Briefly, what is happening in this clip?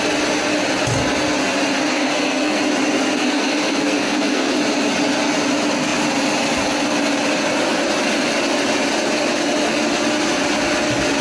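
Eufy RoboVac X8 robot vacuum running, a steady whir with a low hum from its twin suction motors as it sweeps up scattered cereal on a hardwood floor.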